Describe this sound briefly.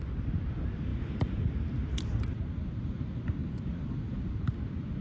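Several sharp slaps of hands and forearms striking a volleyball, passed back and forth over steady wind noise on the microphone.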